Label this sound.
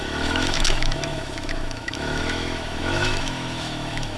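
dirt bike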